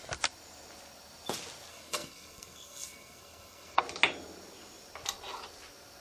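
Scattered metallic clinks and knocks as tongs and a small workpiece are handled against the dies of a small forging air hammer. Two louder knocks come about four seconds in, and some of the clinks ring briefly.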